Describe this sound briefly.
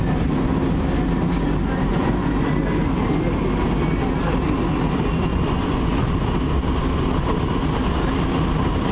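Bombardier Flexity tram heard from inside while riding: a steady low rumble of wheels on rail.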